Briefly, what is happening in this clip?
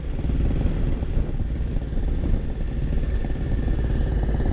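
Triumph Tiger 955i's three-cylinder engine running steadily at road speed, with wind rush, heard from the rider's seat.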